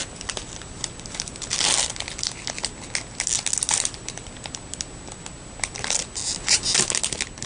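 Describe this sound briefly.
Foil booster pack wrapper being torn open and crinkled.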